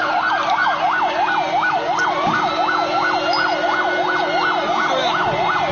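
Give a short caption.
Several emergency-vehicle sirens sounding at once.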